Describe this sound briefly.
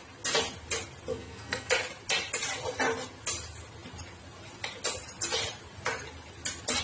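Steel spatula clinking and scraping against a steel pan of dal as it is stirred.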